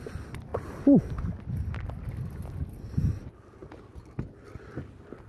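Irregular knocks, taps and rustles as a smallmouth bass is brought aboard a small boat and handled on its carpeted deck, with a few low thuds in the middle. One short exhaled 'whew' comes about a second in.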